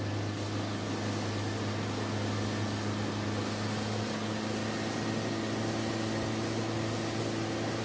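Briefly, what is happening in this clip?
A small boat's motor running steadily.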